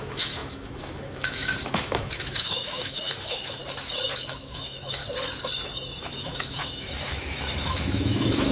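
Metal nunchaku swung and whipped through a form, its chain clinking and rattling: separate sharp clicks at first, then a dense continuous rattle from about two seconds in.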